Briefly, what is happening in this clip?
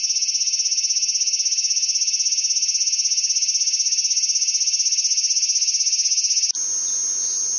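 Japanese cicada songs, one species after another.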